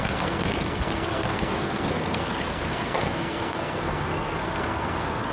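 Street traffic: a steady hum of car noise, with a few light clicks and one sharp click about two and a half seconds in.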